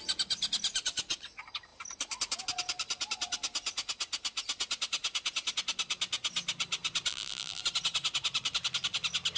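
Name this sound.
dollarbird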